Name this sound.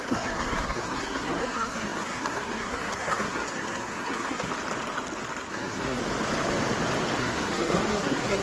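river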